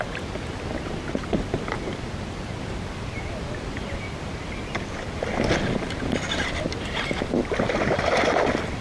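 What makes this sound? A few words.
fish splashing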